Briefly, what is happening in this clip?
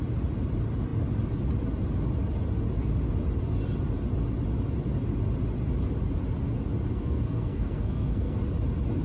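Cabin noise inside a Boeing 737-900 descending on approach to land.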